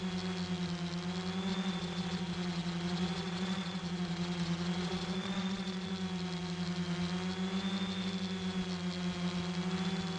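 DJI F450 quadcopter's brushless motors and propellers whining steadily, heard up close from the camera on the airframe. The pitch wavers slightly up and down every couple of seconds as the motors change speed in the hover.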